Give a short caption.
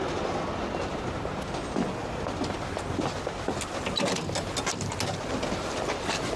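Steady outdoor traffic rumble.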